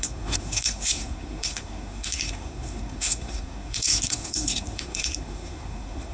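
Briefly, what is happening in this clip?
Irregular small clicks and scrapes of a screwdriver against the plastic and metal parts of a VCR tape mechanism as the pinch roller assembly is worked loose and handled.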